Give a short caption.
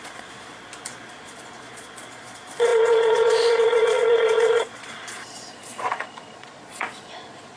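Ringback tone of an outgoing call played over an iPhone's speakerphone.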